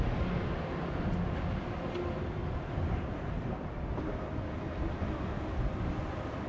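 Steady rumbling rush heard aboard an Intamin river rapids raft: churning water and ride machinery, with no distinct events standing out.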